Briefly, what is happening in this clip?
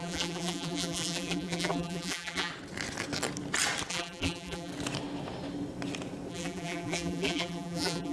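Clear plastic phone-style case being pressed onto an iPod Touch by hand: irregular sharp plastic clicks and snaps with handling rubs.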